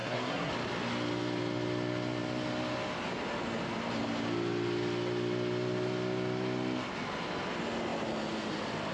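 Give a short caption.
Zontes G155 motorcycle's single-cylinder four-stroke engine running under load at fairly steady revs.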